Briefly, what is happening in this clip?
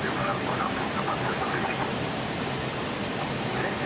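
Steady rushing noise inside an Airbus A319 cockpit on approach, from air streaming over the nose and the jet engines running.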